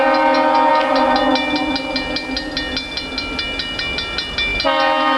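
An approaching train's air horn blowing for a grade crossing: one blast fades out about one and a half seconds in, and after a gap of about two seconds another blast starts near the end. Under it the crossing signal's bell rings steadily.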